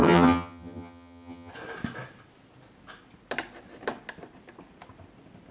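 A loud clatter about a third of a second in, then scattered light clicks and taps of metal pliers gripping and working a screw in a hard plastic toy casing.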